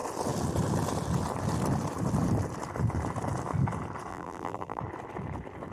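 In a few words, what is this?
scooter wheels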